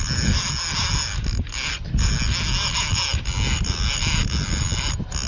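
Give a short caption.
Large lever-drag conventional fishing reel buzzing under the load of a hooked white sturgeon: a steady high buzz from the reel's drag and gears that cuts out briefly several times. Heavy wind rumble on the microphone lies underneath.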